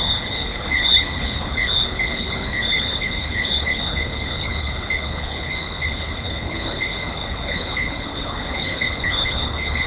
The sounds of Saturday night at Herdmanston Lodge on a quiet(ish) street in Georgetown, Guyana. You can hear an ensemble of crickets mixing with bassy sound systems, distant car horns, and the general buzz of distant activity.
Demerara-Mahaica Region, Guyana, 18 May 2013